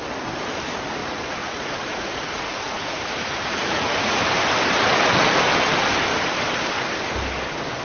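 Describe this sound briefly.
Ocean surf.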